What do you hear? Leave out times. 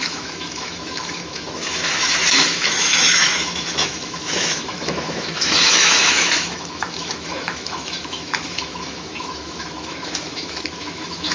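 Wet squelching of grilled tomatoes being crushed by hand and mixed with sliced onion and dried chilies in a bowl.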